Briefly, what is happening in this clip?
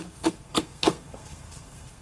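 Large kitchen knife chopping black fungus on a wooden cutting board.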